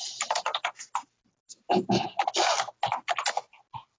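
Computer keyboard typing: quick runs of keystrokes in two bursts, the second starting about two seconds in.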